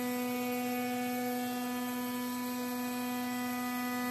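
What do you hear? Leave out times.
CNC router spindle running at speed as its bit routes grooves into a wooden door panel, giving a loud, steady, unchanging whine.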